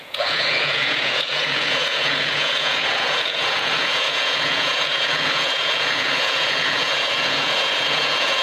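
Electric hand mixer switched on about half a second in after a few light knocks, then running steadily as its twin beaters whip cold cream in a plastic bowl.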